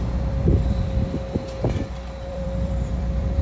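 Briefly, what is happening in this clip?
Tracked excavator with a scrap grapple running, its diesel engine under a steady whine, as the grapple pulls wire and scrap metal off a trailer.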